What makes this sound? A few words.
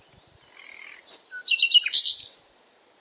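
birds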